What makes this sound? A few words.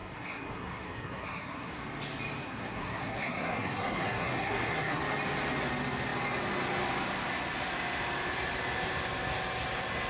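train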